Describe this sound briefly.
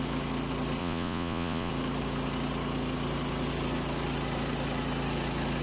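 Norwood PM14 portable band sawmill's gas engine running steadily under load as the band blade cuts lengthwise through a pecan cant.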